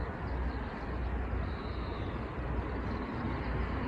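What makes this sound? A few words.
bird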